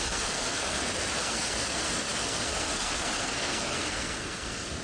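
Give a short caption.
Waterfall, a gentle flow dropping from a great height onto rocks, giving a steady rush of falling water.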